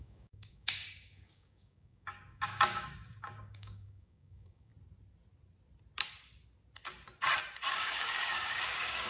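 Milwaukee Fuel cordless driver running for about two seconds, backing a screw out of the aluminium end fitting of a whisker pole. Before it come a few short knocks and clicks of the tool and pole being handled, and another knock follows near the end.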